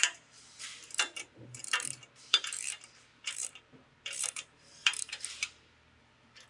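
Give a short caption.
Socket ratchet wrench clicking in short runs as the lock nuts on the tire carrier's accessory-hitch bolts are cinched down, with small metal clinks.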